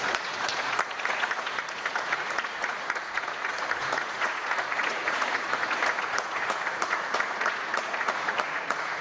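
Audience applauding, with continuous clapping.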